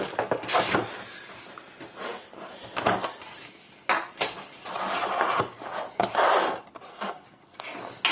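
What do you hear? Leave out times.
A knife cutting through the seal of a cardboard trading-card box, with hands handling the box and packaging: irregular scrapes, rustles and knocks.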